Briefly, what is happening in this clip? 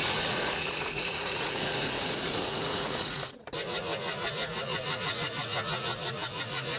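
Scroll saw running, its Pegas #4 spiral blade cutting through baltic birch plywood.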